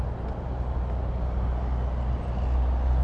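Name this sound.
traffic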